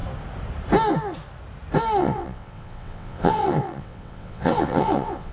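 A man's voice imitating crow caws: four loud "kaa" calls about a second apart, each rising and then falling in pitch, and the last one doubled.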